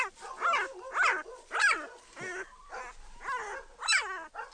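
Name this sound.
puppy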